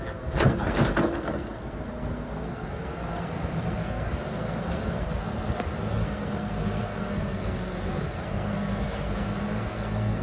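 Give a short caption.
Heavy diesel engines of an excavator and dump truck running steadily.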